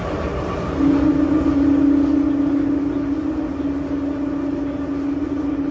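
Inside a first-generation MTR M-train, the train runs with its usual rumble. About half a second in, a loud steady whine comes in from the traction equipment and holds: the 'ghost howl' this train is known for.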